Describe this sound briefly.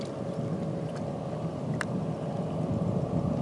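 A boat motor running with a steady hum, gradually getting louder, with a few short clicks and knocks in between.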